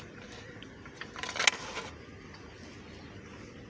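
Steady low rumble of wind on the microphone, with a brief rustle and a sharp knock about one and a half seconds in as the handheld sonar display and phone are moved.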